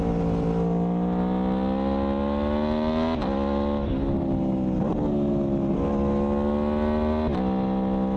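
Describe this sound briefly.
Aprilia Tuono V4 1100's V4 engine accelerating through the gears. Revs climb and drop sharply at each upshift, several times over.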